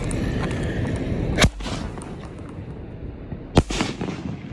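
A Brothers Pyrotechnics 'Unmatched' 5-inch canister shell firework: a sharp bang about one and a half seconds in as the lift charge fires it from its mortar tube, then a second, louder bang about two seconds later as the shell bursts in the air.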